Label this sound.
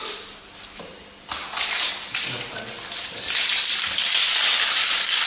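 booster pack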